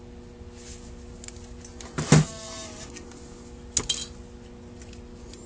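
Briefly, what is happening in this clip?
Clicks and knocks of a Carter WA-1 carburetor's metal parts being handled during disassembly.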